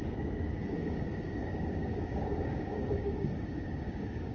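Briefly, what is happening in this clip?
Yongin EverLine light-metro train running, heard from inside the car: a steady rumble under a thin high whine. It slows into a station.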